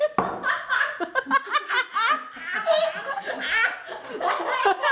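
Girls laughing hard in rapid, repeated bursts of giggles.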